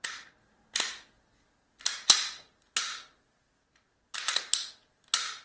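Glock 19 Gen 4 pistol being worked by hand: a series of short metallic clacks and rasps from the slide being racked and the trigger dry-fired, with the sharpest clicks about two seconds in and near the end. The slide of this new, not yet broken-in gun is stiff when drawn back to charge the striker.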